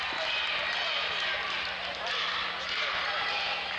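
Basketball game sounds in a gymnasium: a ball bouncing on the hardwood court and sneakers squeaking under a steady murmur of crowd voices.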